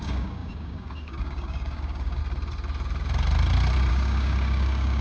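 Farmtrac 60 PowerMaxx 55 HP tractor's diesel engine running steadily under load while it pulls a 13-tine cultivator through sandy soil. The low hum dips early on and grows louder about three seconds in.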